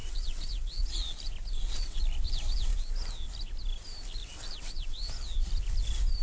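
A small songbird singing a rapid, unbroken run of short, high chirps and trills, with a low rumble of wind on the microphone underneath.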